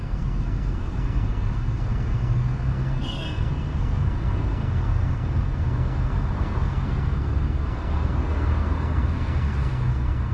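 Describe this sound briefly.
City road traffic: a steady rumble of passing cars and other vehicles.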